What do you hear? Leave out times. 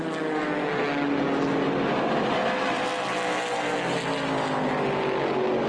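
Several race car engines running hard at once, their overlapping notes rising and falling in pitch as the cars pass by and shift gears.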